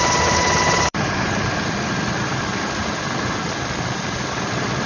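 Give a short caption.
Steady aircraft engine drone.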